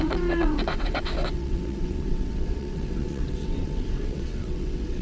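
Domestic cat chattering at something outside the window: a run of quick clicks with a short chirping mew that rises and falls about half a second in, stopping about one and a half seconds in. A steady low hum lies underneath.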